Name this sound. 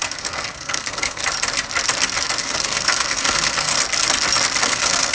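mechanical clicking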